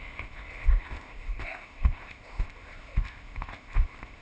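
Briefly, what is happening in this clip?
Fishing boat's engine running steadily.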